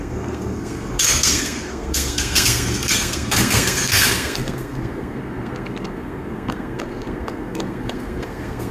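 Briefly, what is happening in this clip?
Steel surgical instruments, a needle holder and forceps, clicking and scraping in three short bunches while the skin incision of a cat spay is sutured, over a steady low hum.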